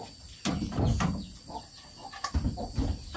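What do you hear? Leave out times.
Rural outdoor ambience: a steady high insect drone.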